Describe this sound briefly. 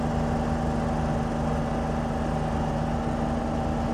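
Detroit Diesel two-cylinder two-stroke diesel engine of a Vermeer rock saw running steadily, with an even, unchanging pitch.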